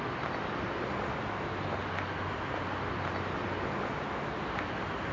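Steady outdoor background ambience: an even wash of distant road-traffic noise with a low hum under it.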